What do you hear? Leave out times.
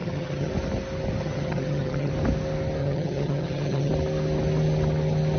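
Boat's outboard motor running steadily at cruising speed, with a steady drone, water rushing along the hull and wind on the microphone.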